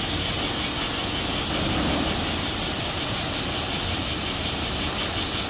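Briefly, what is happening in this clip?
Steady outdoor ambience: a continuous high-pitched buzzing hiss over a low rumble.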